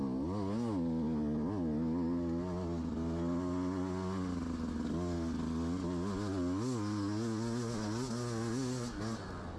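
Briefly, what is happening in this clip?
Beta 200 RR two-stroke enduro motorcycle engine under constant throttle changes.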